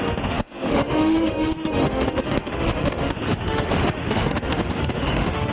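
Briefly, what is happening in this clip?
Mazda6 being driven hard, heard through heavy wind rushing over a microphone held outside the window.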